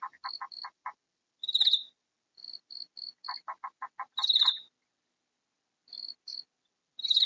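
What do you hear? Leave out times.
Katydid calling.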